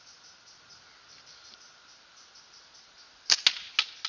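A catapult shot with a 7mm steel ball: two sharp cracks close together about three and a half seconds in, the release of the bands and microfiber pouch and the ball hitting the catch box. A few lighter clicks follow within the next second.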